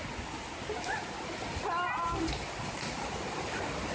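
Steady rush of a rocky forest stream, with a short high-pitched wavering call about two seconds in.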